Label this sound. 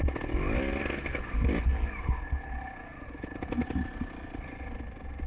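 motorcycle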